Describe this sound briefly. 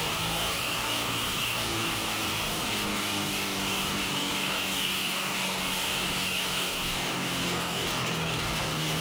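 2000 Suzuki SV650's 645 cc V-twin engine running loud at cruising speed.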